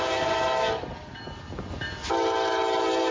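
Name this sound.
train horn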